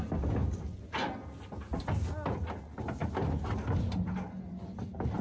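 Weaning calves moving about in a metal stock trailer: irregular knocks and clanks against the trailer's steel sides and floor.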